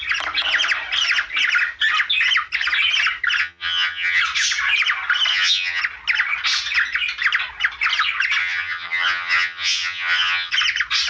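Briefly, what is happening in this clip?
Cockatiels calling in their breeding-season chatter: continuous squawks and warbling with hardly a pause.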